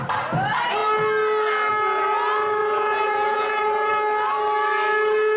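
Conch shell (sangu) blown in one long, steady note that begins about half a second in, after a short break filled with noisy rumbling.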